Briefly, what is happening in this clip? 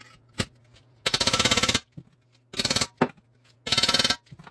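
Spring-loaded hammering chisel fitted with a ball tip, fired in three short bursts of very fast taps against a metal dash capping to knock out its dents. Lighter clicks and taps come before the bursts as the tool is set against the piece.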